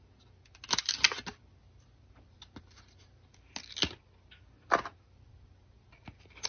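Baseball trading cards being slid one at a time off a hand-held stack: about four short, soft swishes of card rubbing against card, with a few faint ticks of handling in between.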